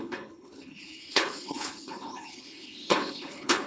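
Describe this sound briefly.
Screwdriver turning a stiff screw on a sheet-steel PC case: a handful of sharp metallic clicks at uneven intervals as the tip works and slips in the screw head.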